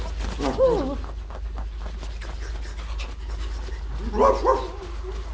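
Dog yaps and yelps voiced by people for a foley dub: a short yap at the start, a longer rising-and-falling yelp about half a second in, and two quick yaps about four seconds in. Faint light tapping runs underneath.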